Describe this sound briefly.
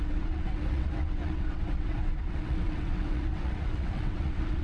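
Cabin noise of a Boeing 787-8 airliner taxiing, heard from a window seat over the wing. There is a steady low rumble, with a constant hum from the jet engines at taxi power.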